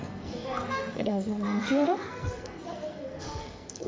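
Children's voices at play: non-word calls and chatter, with one drawn-out call about halfway through that rises in pitch at its end.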